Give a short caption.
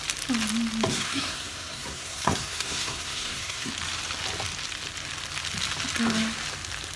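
Stir-fried noodles sizzling in a hot frying pan as they are tossed and stirred with a wooden spatula, the spatula knocking and scraping against the pan.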